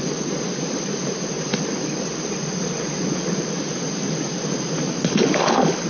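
Steady high-pitched insect chorus of summer. Near the end come a few sharp knocks, and then a sudden loud low rushing noise cuts in as the insect sound stops.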